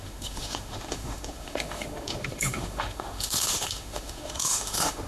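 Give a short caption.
Close-up eating sounds of a person chewing and slurping noodles, with many small wet mouth clicks.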